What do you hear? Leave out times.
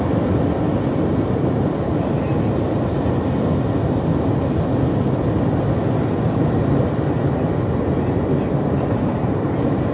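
Steady low roar of beach ambience, surf and wind, with no rhythm or change in level.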